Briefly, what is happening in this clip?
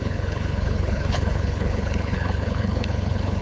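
A vehicle engine idling.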